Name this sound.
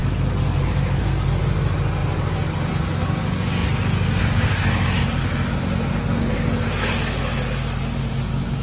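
lawnmower engine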